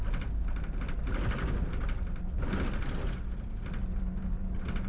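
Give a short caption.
VDL Citea electric city bus driving, heard from inside: a steady low road and tyre rumble with humming tones that swell and fade as it moves.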